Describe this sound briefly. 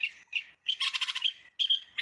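Caged common bulbul singing: a long run of rapid chattering notes mixed with short whistled phrases.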